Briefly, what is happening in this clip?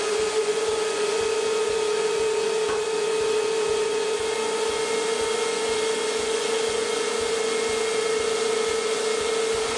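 Two wet/dry vacuum cleaners running steadily, drawing suction through hoses to a pair of homemade vacuum-shoe plates on the ceiling, with a steady motor whine over rushing air.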